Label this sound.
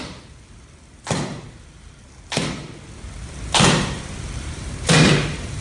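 slaps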